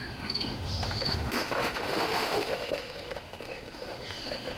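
A Wusthof Silverpoint chef's knife slashes through a row of full plastic water bottles about one and a half seconds in, followed for about a second and a half by splashing water and falling cut pieces, with another knock near the three-second mark. Crickets chirp steadily in the background.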